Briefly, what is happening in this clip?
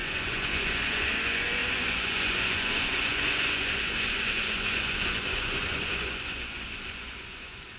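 Ducati Multistrada 620's air-cooled L-twin engine under way, its pitch rising through the revs and dropping at each gear change.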